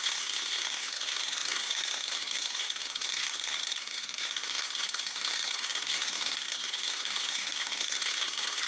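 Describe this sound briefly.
Automated MIG welding arc running on a steel driveshaft tube.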